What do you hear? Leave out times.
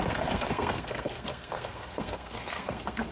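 Shredded newspaper bedding rustling and crackling as it is pulled by hand out of a plastic pet carrier.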